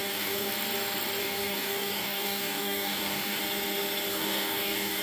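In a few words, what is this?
CNC router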